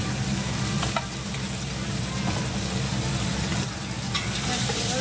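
Meat sizzling and frying in a pot while a metal ladle stirs it, over a steady low hum.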